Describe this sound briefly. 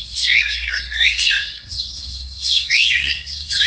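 Cockatiels chirping and calling in a near-continuous stream of short notes that bend up and down in pitch.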